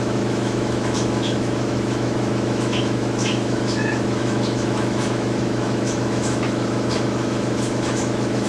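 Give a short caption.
Bipolar stepper motor driven by a Pololu Tic T500 controller, spinning at a steady speed and giving off an even hum of several low tones, set up to imitate the rotor drone of the Ingenuity Mars helicopter. Faint scattered ticks sit over the hum.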